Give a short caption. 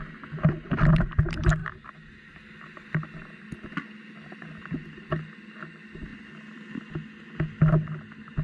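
Underwater sound picked up by a submerged camera: irregular sharp clicks and knocks, some with a dull thud, over a faint steady hiss of water.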